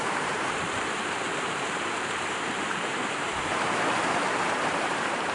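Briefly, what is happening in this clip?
Small waterfalls and creek cascades rushing steadily into rock pools at a hot spring.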